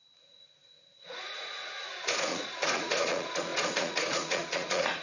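CJ0618 mini lathe's motor starting up and speeding up, then a loud, irregular clattering for about three seconds as the toothed drive belt slips over the toothed motor pulley, before the machine is switched off and winds down near the end. The belt slips because the motor sits loose on bent, undersized mounting studs.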